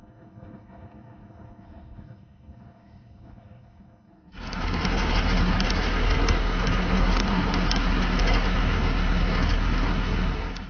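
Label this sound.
engine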